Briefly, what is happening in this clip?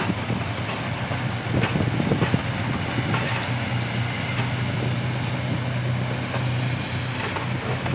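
An engine running steadily with a low, even hum, with scattered light clicks and knocks of hands working on metal radiator fittings.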